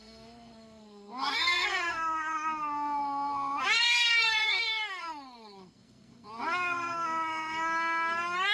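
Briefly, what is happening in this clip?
Two domestic cats in a face-off, yowling at each other: long, wavering caterwauls that swell up in pitch to loud wails and sink back to a low moan, over and over with only short breaks. This is the threat yowling of an aggressive standoff that comes before a cat fight.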